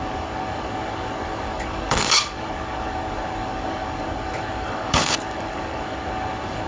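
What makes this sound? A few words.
MIG welder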